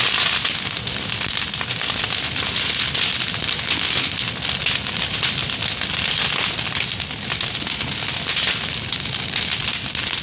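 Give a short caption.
Fire of dry fronds and brush crackling with dense, continuous pops, burning over a wild boar carcass to singe off its hair.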